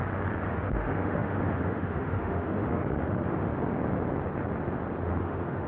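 Steady rumbling noise with a low hum, muffled and dull as on an old 1930s film soundtrack, with a single sharp click about a second in.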